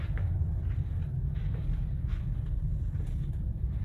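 Steady low rumble of a ferry's engines and machinery carried through the hull, with soft footsteps on carpet.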